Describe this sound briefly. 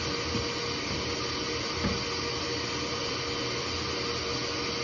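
Vacuum cleaner running steadily, a constant rushing hiss with one held whine, pulling suction through a vacuum seeder plate to draw pelleted seeds down into its holes.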